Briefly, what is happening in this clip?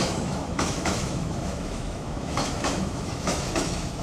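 A D19E diesel-electric locomotive passes close by.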